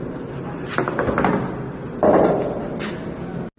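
Knocks and clatter over a steady background hum: a sharp knock about a second in followed by a short rattle, then a louder bang a little over two seconds in that dies away. The sound drops out for a moment near the end.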